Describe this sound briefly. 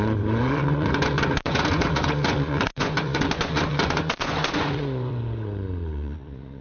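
Straight-piped, decatted Capristo exhaust on a 330 hp turbocharged Abarth 595 1.4 four-cylinder, idling loud and lumpy.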